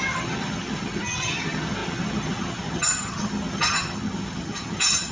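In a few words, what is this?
monkey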